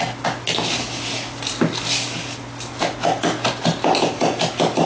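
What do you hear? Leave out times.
A spoon scraping and tapping against a bowl as it crushes and stirs butter-coated gingersnap cookie crumbs.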